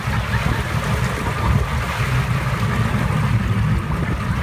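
Outboard-powered motorboat running at speed while towing, its engine drone mixed with wind rushing over the microphone and the churn of water in the wake.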